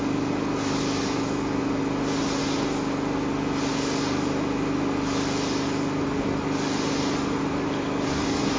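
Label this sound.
machine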